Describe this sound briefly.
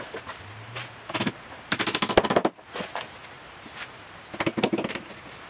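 Hammer striking wood as a thin wooden strip is tapped into a plywood rocker-board form. The blows come as quick runs of very rapid strikes, with single knocks in between.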